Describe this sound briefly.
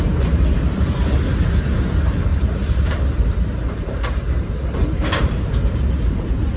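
Vintage R1/R9-series subway cars running through the tunnel, heard at the car end by the between-car gangway.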